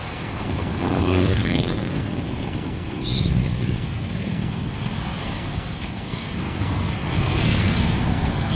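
Road traffic on a city street, with cars and motorcycles passing close by and their engines running steadily. A vehicle passes about a second in.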